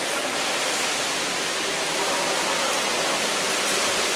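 Steady loud rushing of water churned by water polo players swimming and splashing in a pool, with faint voices underneath.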